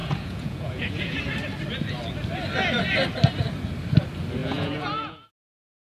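Distant shouts and calls of footballers on the pitch, with two sharp knocks about three and a half and four seconds in; the sound fades out to silence about five seconds in.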